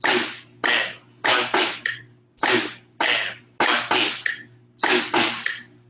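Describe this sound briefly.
Snare drum struck with sticks, playing a written sixteenth-note reading exercise: quick clusters of two and three crisp strokes separated by short rests, in a steady pulse. A faint steady hum runs underneath.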